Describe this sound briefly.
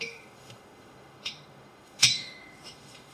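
Aluminium two-stroke motorcycle cylinder being handled and turned over on a workbench, giving a handful of light metallic clinks and taps.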